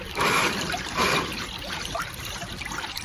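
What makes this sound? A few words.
water splashing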